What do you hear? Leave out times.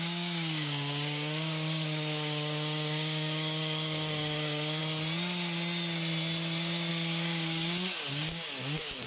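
Large Stihl two-stroke chainsaw cutting through a trembesi trunk at high revs.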